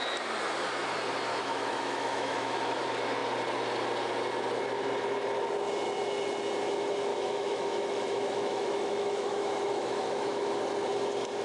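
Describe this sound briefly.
Forrest Model 230 vertical bandsaw running and cutting through a flat workpiece: a steady sawing noise with a constant hum. The dust collection system is switched off.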